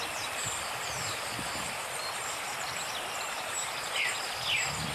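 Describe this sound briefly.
Flood-swollen river rushing steadily.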